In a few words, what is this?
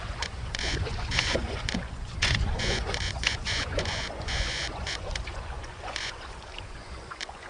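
canoe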